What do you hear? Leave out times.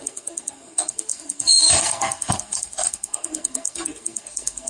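A dog's claws clicking on a hardwood floor as it shifts, turns and walks, with three louder bursts of clattering, each opening with a short high metallic ring.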